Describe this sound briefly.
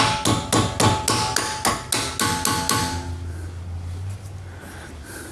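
A hammer striking metal on a Tesla Model 3's rear suspension, knocking a new billet suspension arm into line at the knuckle.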